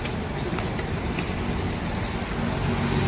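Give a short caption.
Steady low rumble of road traffic.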